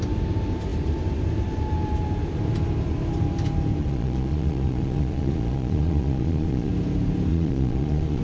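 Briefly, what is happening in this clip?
Jet airliner cabin noise in the climb after takeoff: a steady low rumble of engines and rushing air with a faint whine.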